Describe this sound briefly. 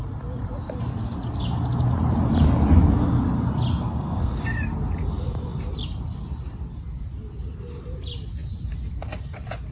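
Small birds chirping over and over, short high chirps scattered throughout.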